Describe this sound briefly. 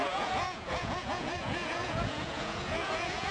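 Several radio-controlled off-road buggies racing together, their motors whining and rising and falling in pitch as the throttle comes on and off.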